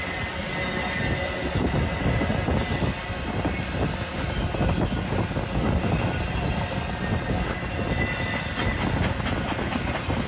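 Double-stack intermodal freight cars rolling past: a steady rumble of steel wheels on the rails with irregular clacks over the rail joints, and a faint high wheel squeal now and then.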